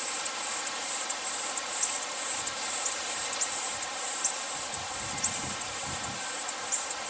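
Insects calling in a faint, high-pitched chorus that pulses a few times a second, with some faint low rumbling a little past the middle.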